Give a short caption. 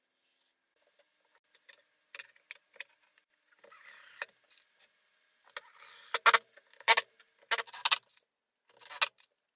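Plywood parts being handled and set down.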